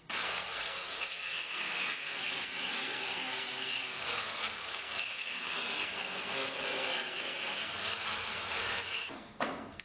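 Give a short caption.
A power tool runs loud for two long stretches.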